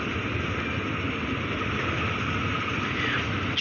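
Freight train of oil tank wagons rolling past on the adjacent track: a steady rumble of steel wheels on rail, even in level throughout.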